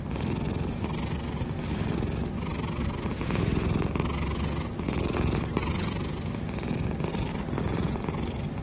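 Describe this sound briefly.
Domestic cat purring steadily.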